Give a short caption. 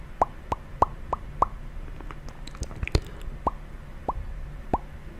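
Close-miked ASMR mouth sounds: short wet tongue and lip clicks, scattered irregularly.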